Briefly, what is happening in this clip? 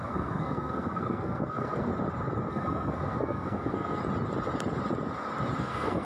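Road and wind noise from a vehicle driving at a steady speed.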